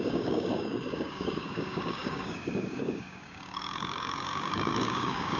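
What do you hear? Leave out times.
Farm tractor's diesel engine running under load as the tractor drives through a wet, harvested rice field.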